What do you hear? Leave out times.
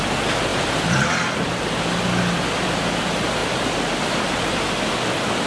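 Toyota 4x4 pickup engines running under load as the trucks drive through a rushing rocky creek, the water noise and spray steady over the engine note.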